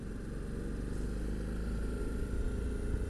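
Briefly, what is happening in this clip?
Motorcycle riding at steady road speed.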